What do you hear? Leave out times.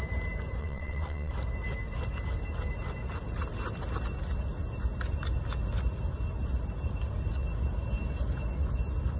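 Chickens dust bathing in loose dirt: clusters of short scratchy rustles as they flick and shuffle soil through their feathers, over a steady low rumble.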